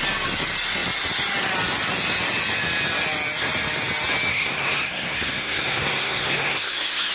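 Bosch 4-inch angle grinder with a wood-cutting blade, under load as it cuts through a wooden board. It makes a loud, steady cutting noise with a high whine that wavers in pitch, and the sound changes near the end.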